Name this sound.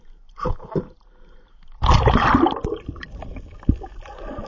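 water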